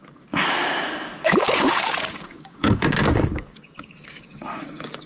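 Water splashing and sloshing beside a kayak in three bursts about a second apart, then a fainter one near the end.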